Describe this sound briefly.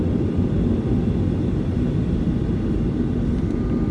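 Jet airliner's turbofan engines heard from inside the cabin beside the wing.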